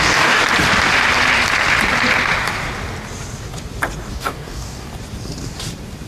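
Spectators' applause after a table tennis rally, dying away about three seconds in; a few sharp isolated taps follow.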